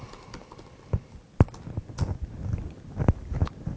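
A few irregular keystrokes on a laptop keyboard, with one sharper click about one and a half seconds in.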